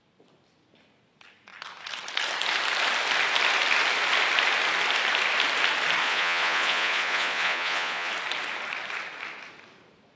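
Audience applause that starts about one and a half seconds in, holds steady, and dies away near the end, greeting the conductor as she walks on and bows.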